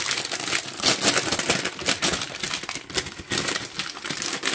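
Plastic pie wrapper crinkling and crackling irregularly as hands pull it open.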